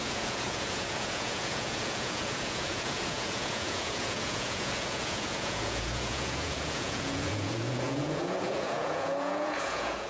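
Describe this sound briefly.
Audi RS5's V8 on a chassis dyno with an aftermarket HMS exhaust, over the steady rush of the dyno's cooling fan.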